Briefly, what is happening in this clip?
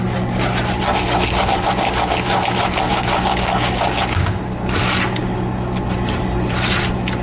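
Hands breading mozzarella sticks in bowls of egg and flour.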